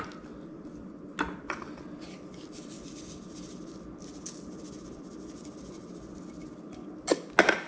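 Creole seasoning shaken from a shaker can over raw fish fillets, a faint hiss in the middle, amid sharp knocks and clinks on a granite countertop, the loudest cluster near the end.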